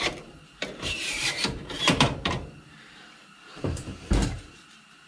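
Metal parts of a kerosene heater scraping, rubbing and clinking as they are handled and slid into place inside the heater's cabinet, with a dull knock late on.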